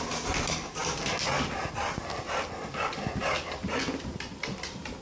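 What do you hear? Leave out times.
A black puppy moving about close by: its breathing and irregular short scuffs and soft knocks, a few of them sharper than the rest.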